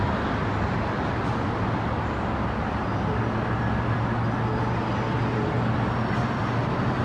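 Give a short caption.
Steady rush of city traffic heard from high above the streets.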